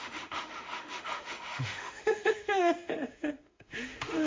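A utensil scraping rapidly against a pan while eggs are beaten in it, a dense run of quick rasping strokes that stops about three and a half seconds in. A voice laughs briefly in between and near the end.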